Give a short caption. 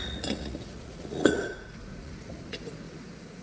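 Claw hammer striking a steel punch to drive the old, worn bearing out of an ATV front differential case.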